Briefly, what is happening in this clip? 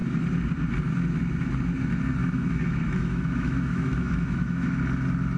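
Light aerobatic plane's piston engine and propeller droning steadily with wind rush, heard from inside the cockpit during a manoeuvre; the pitch holds level throughout.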